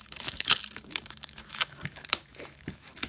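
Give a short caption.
Clear packing tape and plastic wrap being pulled and torn off a cardboard shoebox, crinkling and crackling with sharp snaps.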